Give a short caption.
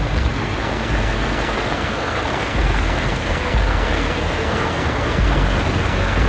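Rushing water of a small stream as a four-wheel-drive fords it.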